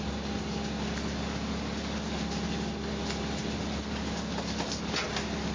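Fishing boat's engine running steadily with a low hum, with scattered knocks and clatter on deck, the loudest about four and a half seconds in.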